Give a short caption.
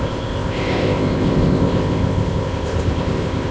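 Industrial shredding plant machinery running: a steady, even rumble with a faint constant hum.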